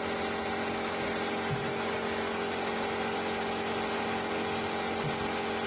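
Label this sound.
motor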